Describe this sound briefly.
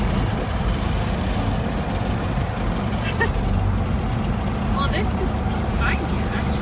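Steady low rumble of a car's engine and tyres heard from inside the cabin while driving along a highway.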